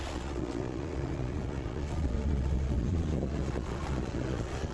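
A moving vehicle heard from on board: a steady low rumble of the engine and road, with wind buffeting the microphone.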